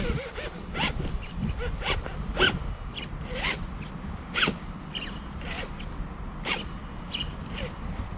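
Electric motors and geartrains of scale RC crawler trucks whining in short stop-start throttle bursts, the pitch rising and falling with each burst as the trucks crawl over rocks and timbers.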